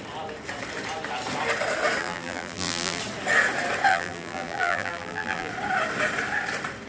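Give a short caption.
A young child's wordless babbling and calls, coming and going, over the rattle of a plastic baby walker's wheels rolling on a concrete floor.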